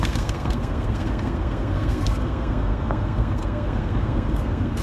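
Steady low road and engine rumble inside a moving car's cabin, with a few faint light clicks.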